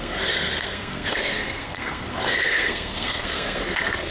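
A person's breathing close to the microphone, loudest in one breathy swell about two and a half seconds in, with faint footsteps on dry ground.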